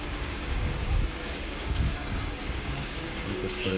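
Steady background rumble and hiss with no distinct event, under a screen-recorded narration.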